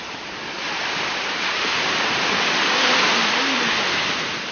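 Small sea waves breaking and washing up on the shore, the surf swelling to a peak about three seconds in and then easing off.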